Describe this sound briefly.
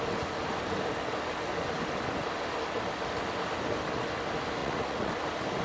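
Motor scooter running at a steady cruising speed, its engine humming evenly, with wind and road noise from riding.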